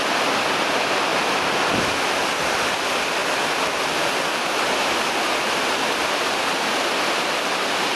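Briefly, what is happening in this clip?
Waterfall rushing steadily, a dense even roar of falling water on rock.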